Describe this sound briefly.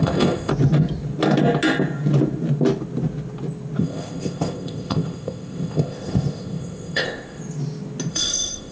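Small metal clicks and taps from a Torx key being worked by hand on a transmission-pan bolt.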